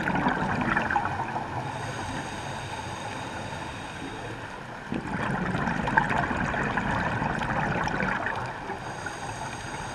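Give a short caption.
Scuba diver breathing through a regulator underwater.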